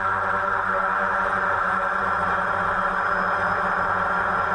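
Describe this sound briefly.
Multirotor drone's motors and propellers running steadily: an even, buzzing hum with many pitched lines.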